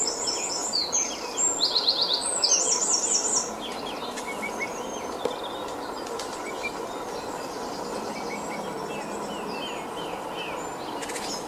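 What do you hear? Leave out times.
Small songbirds singing in the background.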